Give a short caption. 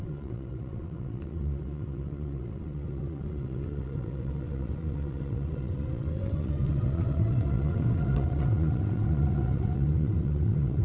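Boeing 747-8's GEnx jet engines spooling up for takeoff.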